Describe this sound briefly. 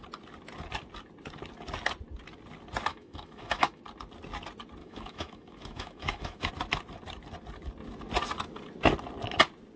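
Computer keyboard keys tapped and clicked by fingers.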